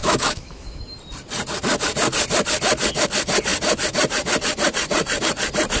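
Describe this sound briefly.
Saw cutting bamboo with rapid, repeated back-and-forth strokes. The strokes come in runs broken by short pauses.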